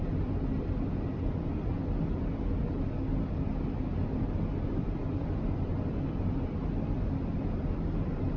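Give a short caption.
Steady rumble of airflow and engines heard inside an Airbus airliner's cockpit in flight, with a faint steady hum. The aircraft is on its approach to landing.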